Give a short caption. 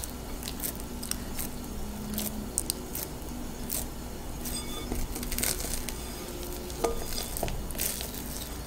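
Wet hands folding and pressing sticky gluten-free sourdough dough in a glass mixing bowl: soft squelches and many small sticky clicks, with fingers now and then knocking against the glass.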